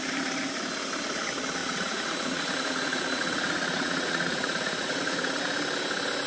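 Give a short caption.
Cordless drill turning a Pro-Fit TCT hole saw as it cuts down through a thick piece of softwood timber.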